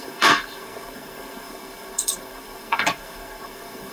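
Clicks of a computer mouse and keyboard: one sharp click about half a second in, then a few fainter clicks later on, over a faint steady hum.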